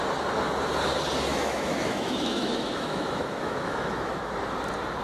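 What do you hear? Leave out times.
Highway traffic noise: cars and trucks passing close by, a steady rush of tyres and engines with a low rumble.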